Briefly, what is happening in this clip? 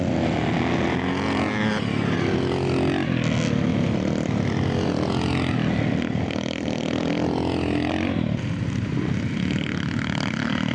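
Classic motocross bikes racing, their engines revving up and down in pitch and overlapping.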